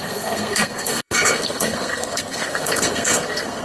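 Fish curry bubbling in a wok on a gas stove, with a few light knocks of a metal ladle against the pan. The sound drops out for an instant a little over a second in.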